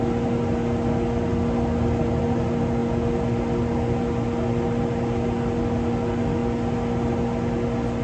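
Steady electrical hum with an even hiss underneath: a kitchen range hood fan running over a lit gas stove burner.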